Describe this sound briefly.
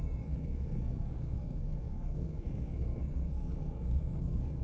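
Car driving, heard from inside the cabin.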